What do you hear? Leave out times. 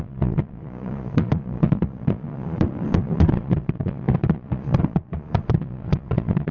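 Fireworks display.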